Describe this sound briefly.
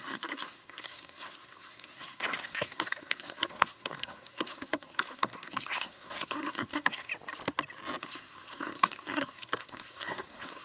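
Water lapping and splashing against a kayak's hull close by, with drips and splashes from the paddle: an irregular patter of small splashes and drips.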